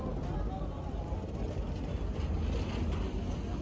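Steady low rumble of a docked passenger ferry's diesel engines running, with other passengers' voices faint behind it.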